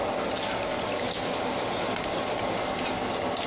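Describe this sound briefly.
Food sizzling and frying, with small clinks and scrapes of cooking utensils.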